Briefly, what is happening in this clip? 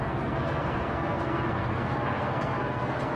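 GO Transit MP40PH-3C diesel locomotive, with its 16-cylinder EMD prime mover, running steadily as it pulls away from the station with bilevel coaches.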